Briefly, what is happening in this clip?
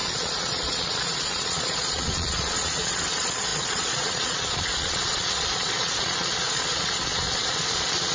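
Wind gusting on the microphone in irregular low rumbles, over a steady outdoor hiss.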